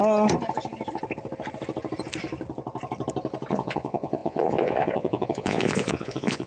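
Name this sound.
boat engine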